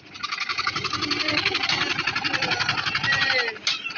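A chapaka, a table-mounted reciprocating saw blade, cutting through MDF board with a rapid, even chatter of strokes. The cutting briefly eases near the end.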